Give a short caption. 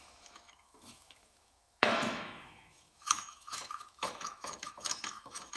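Impact wrench hammering loose the crankshaft pulley bolt.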